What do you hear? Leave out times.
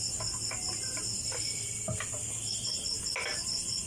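Crickets chirping in a steady, pulsing high trill.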